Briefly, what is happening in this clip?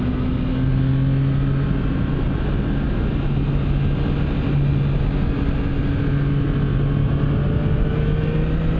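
Yamaha MT-09 SP's 890 cc inline three-cylinder engine with an Akrapovic exhaust, heard from the bike while riding.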